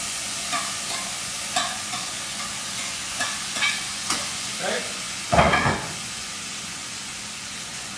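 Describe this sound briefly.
Diced vegetables sizzling in a saucepan on a gas hob.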